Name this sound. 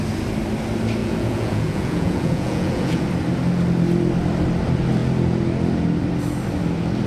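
vehicle engine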